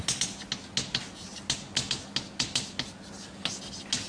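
Chalk on a blackboard while a word is written by hand: an irregular run of sharp taps and short scratches, several a second.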